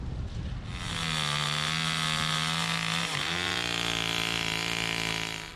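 An engine runs at a steady pitch, starting about a second in. Its pitch dips briefly in the middle and it cuts off just before the end.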